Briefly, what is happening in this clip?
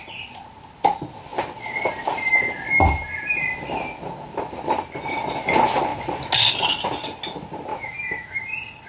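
A small songbird chirping in three short runs of quick notes, among scattered clicks and knocks of a stirring stick in a plastic cup and paint bottles being handled.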